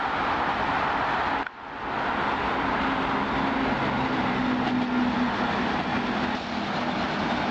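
MBTA Red Line subway train passing close by: steady, loud noise of steel wheels running on rail, with a low, even traction-motor hum through the second half. The sound drops out sharply and briefly about one and a half seconds in.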